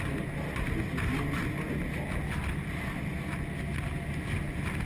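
Maid of the Mist tour boat under way: a steady rush of churning water and engine noise, broken by irregular sharp ticks, the loudest about four seconds in.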